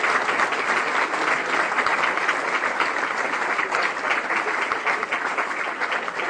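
Audience applauding: many people clapping together, dense and steady.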